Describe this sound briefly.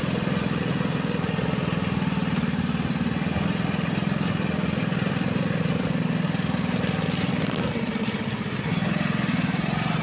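Motorcycle engine running steadily at cruising speed while riding.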